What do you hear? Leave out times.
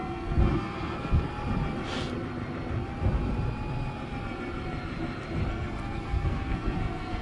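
Electric fishing reel motor whining as it winds line up from depth, its pitch wavering slowly up and down. Boat and wind rumble run underneath.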